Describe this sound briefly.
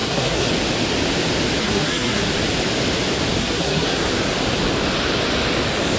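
A waterfall's steady rush of water falling into a pool.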